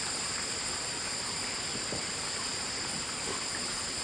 永興路後段橋前, Puli, Taiwan - Evacuation preparations
Take refuge。
Zoon H2n (XY+MZ) (2015/08/30 002), CHEN, SHENG-WEN, 陳聖文
Nantou County, Taiwan, 30 August 2015, 14:30